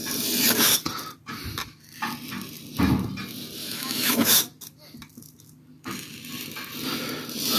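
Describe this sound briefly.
Snap-off utility knife blade cutting through a sheet of 5 mm XPS foam: a string of scratchy, squeaky cutting strokes that stop and start with short pauses between them.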